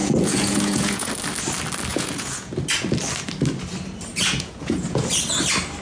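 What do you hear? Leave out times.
Brussels Griffon puppy shuffling about in soft bedding: rustling fabric and light pattering and scratching.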